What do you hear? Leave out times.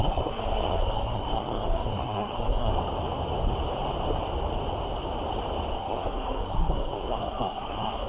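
Steady rush of the Moira River running high and fast with spring thaw, with a low rumble that swells and fades.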